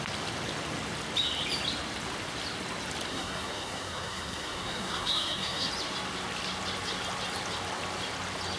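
Steady rush of a small river's flowing water, with short high-pitched calls of a common kingfisher about one and a half seconds in, about five and a half seconds in and again near the end. There is a single sharp click just under half a second in.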